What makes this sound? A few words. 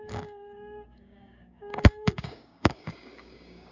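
toy car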